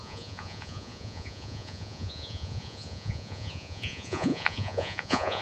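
Splashing on the water about four and a half seconds in, a fish striking at a topwater plug being worked along the surface. Birds give sharp rising-and-falling chirps near the end, with softer chirps about two and a half seconds in.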